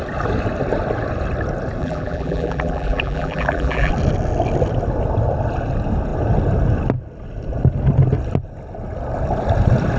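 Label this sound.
rushing water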